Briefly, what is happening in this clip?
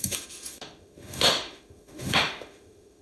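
A chef's knife cutting vegetables on a wooden cutting board: irregular knocks of the blade on the board as a spring onion and green beans are sliced.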